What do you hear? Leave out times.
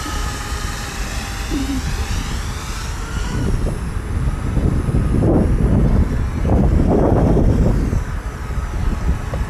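Z-2 bicopter's two electric rotors whining in flight, a steady pitched hum that wavers up and down as the motors correct against gusts.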